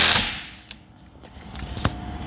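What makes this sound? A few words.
impact driver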